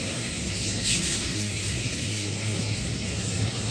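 Breaded Spam sticks deep-frying in oil in a wok: a steady, faint sizzle with a low hum underneath.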